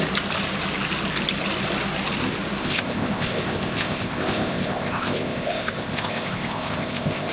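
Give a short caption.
A yacht under way: a steady engine hum, with an even rush of water and wind over it.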